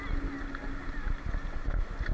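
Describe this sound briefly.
Bicycle riding over a rough unpaved gravel road: irregular rattling knocks and bumps with wind rumble on the microphone.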